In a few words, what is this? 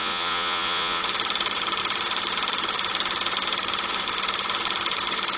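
noise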